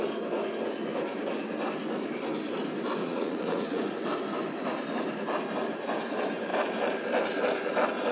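Several O-gauge model trains running at once on metal track: a steady whir and rumble of wheels and motors. Rhythmic clicks of the wheels over the rail joints grow stronger in the last few seconds as a string of hopper cars passes close.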